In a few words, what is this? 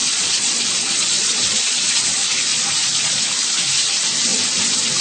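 water tap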